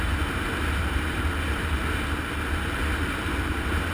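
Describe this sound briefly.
Steady rush of wind and tyre noise from a fast downhill ride on asphalt.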